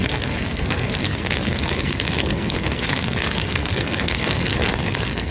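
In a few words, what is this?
campfire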